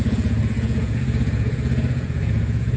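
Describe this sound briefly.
Steady low drone of an engine or motor running, with a fast even throb.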